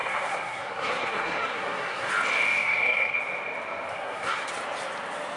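Echoing ice-rink noise during a youth hockey game: high voices shouting, with a long, high, steady call from about two seconds in to about four.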